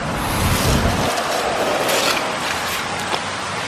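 Rustling of cucumber leaves and vines with handling noise as a cucumber is picked. A low rumble on the microphone fills the first second or so, then a steady rustle with a few faint crackles.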